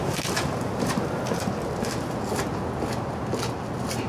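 Footsteps on a concrete path, about two a second, fainter as the walker moves away.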